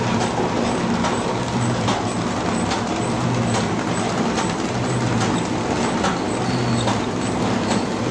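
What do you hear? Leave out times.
Paper bag making machine running steadily, a continuous mechanical clatter with a regular, evenly spaced clicking beat as the kraft paper web feeds through.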